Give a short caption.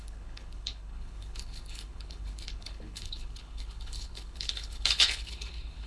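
Dry, papery onion skin being peeled off halved onions by hand.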